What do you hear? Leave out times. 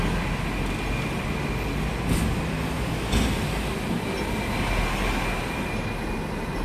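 Hong Kong double-decker tram running on street track, heard from aboard: a steady low rumble with a thin high wheel squeal on the rails now and then and a few sharp clacks.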